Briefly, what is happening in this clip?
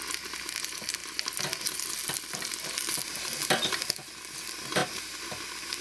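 Sliced onion sizzling in hot oil in a tiny stainless-steel saucepan, stirred with a wooden spatula that knocks and scrapes against the pan.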